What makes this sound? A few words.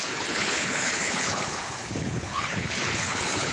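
ocean waves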